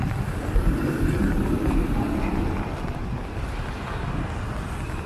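Traffic on a wet street: a vehicle driving past with tyres hissing on the wet asphalt, loudest from about half a second in, over wind noise on the microphone.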